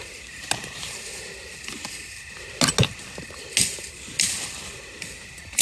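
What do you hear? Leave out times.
Wire parts of a hand-made rabbit trap clicking and clinking as it is set and bedded into dry soil by hand: scattered sharp clicks.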